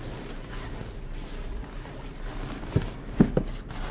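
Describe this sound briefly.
Rummaging through a box of old belongings: plastic rustling.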